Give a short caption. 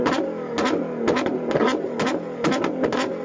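Nissan GT-R's twin-turbo V6 held on a two-step launch limiter: the engine sits at a steady high rev with a rapid, continuous machine-gun popping and banging from the exhaust as unburnt fuel ignites, shooting flames.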